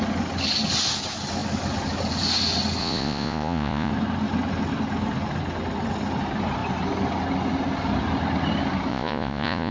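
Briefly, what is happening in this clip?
Heavy diesel machinery working: a Tata Hitachi excavator and a JCB backhoe loader running steadily while moving crushed stone.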